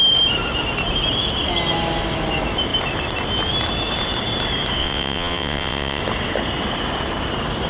United States Minor Outlying Islands - Laysan albatross dancing ...
Laysan albatross dancing ... Sand Island ... Midway Atoll ... calls and bill clapperings ... open Sony ECM 959 one point stereo mic to Sony Minidisk ... warm ... sunny ... blustery morning ...